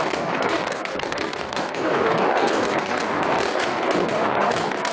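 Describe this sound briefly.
Fireworks display going off: a dense, unbroken run of crackles and pops from many bursts.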